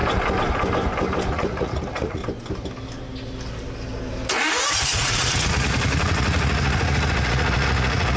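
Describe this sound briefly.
Gasoline engine of an insulation vacuum starting and running.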